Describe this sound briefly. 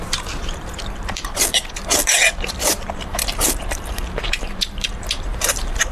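Close-miked eating of thick sauced noodles: slurping and chewing, with many small wet mouth clicks and smacks, over a steady low hum.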